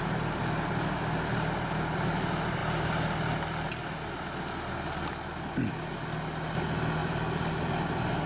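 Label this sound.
travel lift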